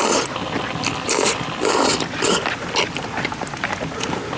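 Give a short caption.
Udon noodles being slurped and eaten from a bowl.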